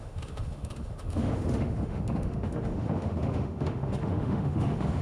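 Ariel Rider Grizzly e-bike rattling and rumbling on the move, with many irregular clicks. It gets louder about a second in and drops back down near the end.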